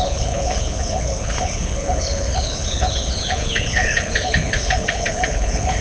Soundscapes > Nature
2025-04-28 Birbhum Birdsong EarlyMorning SB
Recorded at dawn around 5 a.m., in the peak April heat of 2025, from a densely forested private farm in a village in Birbhum, West Bengal.
Bengal, Langur, Birdsong